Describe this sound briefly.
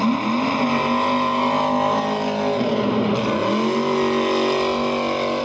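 Vehicle engine running at high revs over an intro logo.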